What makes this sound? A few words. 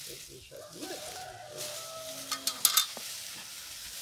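machete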